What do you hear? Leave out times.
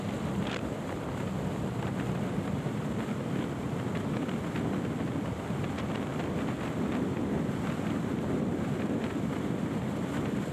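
Heavy wind buffeting the microphone of a motorcycle riding at highway speed, a steady loud rush with the bike's engine and road noise underneath.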